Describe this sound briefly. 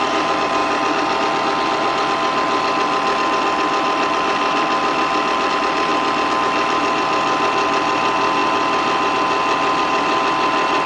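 8mm film projector running: a steady, fast mechanical clatter from the film-advance mechanism, with a constant whine from the motor.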